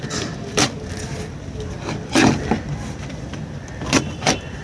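A cardboard shipping roll holding plant seedlings being opened by hand: about five short rustles and taps of cardboard and tape, the loudest about two and a half seconds in.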